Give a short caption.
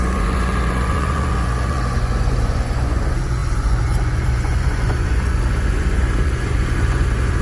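Heavy diesel engine of a CAT bulldozer running steadily.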